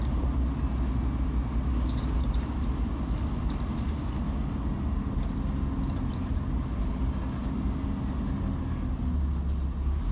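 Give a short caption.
Scania N230UB OmniCity bus's five-cylinder diesel engine and road noise heard from inside the saloon, a deep steady rumble.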